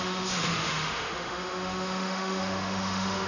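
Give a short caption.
Small combat robot's spinning weapon whining steadily at a fixed pitch.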